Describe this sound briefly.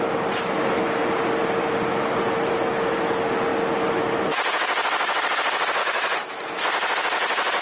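M240G 7.62 mm machine gun firing long bursts from the open ramp of an MV-22B Osprey, with a few brief pauses between bursts, over the aircraft's engine and rotor noise.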